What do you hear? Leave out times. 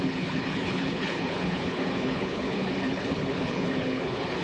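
Passenger train coaches rolling past on the rails as the express train pulls out of the station.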